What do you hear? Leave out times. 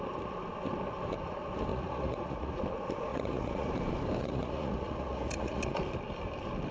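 Wind rushing over a bicycle-mounted action camera, with steady rolling rumble from the tyres on pavement. Frequent irregular sharp knocks and rattles run through it as the bike rides over cracks and bumps in the road.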